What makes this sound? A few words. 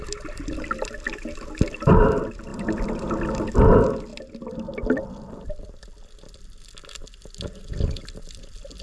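water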